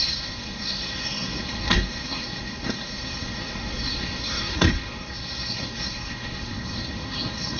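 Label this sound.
hoe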